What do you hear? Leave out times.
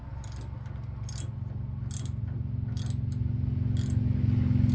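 Socket ratchet clicking in short, irregular strokes as it works a nut loose on a Craftsman YT4000 lawn tractor's steering linkage.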